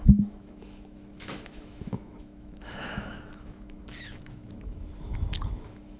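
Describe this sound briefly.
Handling noise from a handheld desk microphone: rustles and small clicks over a steady low hum.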